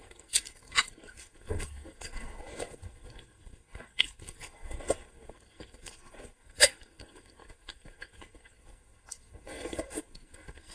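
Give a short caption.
Close-miked chewing of beef tendon meatballs (bakso urat) and noodles in soup, with wet mouth clicks and smacks all through, and a few louder, fuller mouthfuls.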